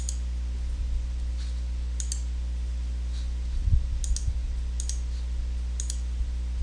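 Computer mouse clicks, about six single or doubled clicks spaced a second or two apart, over a steady low electrical hum; a few dull low bumps come about three and a half seconds in.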